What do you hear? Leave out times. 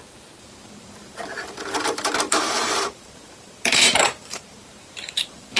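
Juki MCS-1500N coverstitch machine stitching a hem in four runs, its motor speeding up and slowing, with brief stops between.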